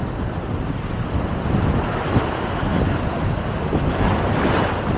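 Surf breaking on a sandy beach, with foam washing up the sand, over a low rumble of wind buffeting the microphone. A wave's wash rises to a louder hiss about four and a half seconds in.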